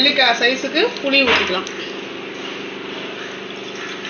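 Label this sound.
speech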